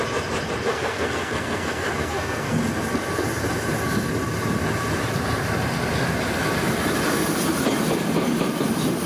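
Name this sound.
steam locomotive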